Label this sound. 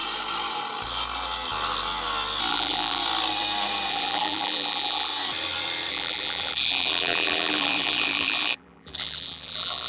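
angle grinder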